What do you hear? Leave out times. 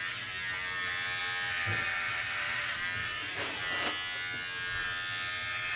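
Braun All-in-One Trimmer 3 (MGK3220) cordless clipper buzzing steadily as it cuts short hair on a head, its pitch wavering as the blades move over the scalp.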